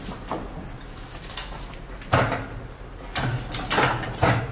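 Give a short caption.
Homemade bucket mouse trap in action: faint scratching of mice.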